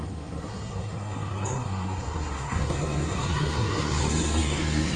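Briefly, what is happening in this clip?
Street traffic below.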